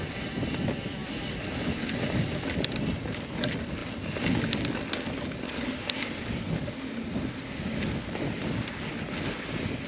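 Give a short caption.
Riding noise from a mountain bike on a dirt trail: wind on the microphone mixed with tyres on the ground and the bike rattling.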